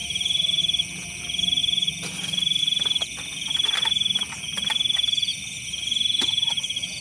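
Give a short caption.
Night chorus of insects and frogs: a steady high ringing from several insects.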